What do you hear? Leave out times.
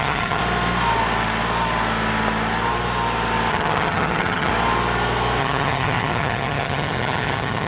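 Compact tractor's diesel engine running while it works a front-end loader in soil, with a wavering high whine over the engine.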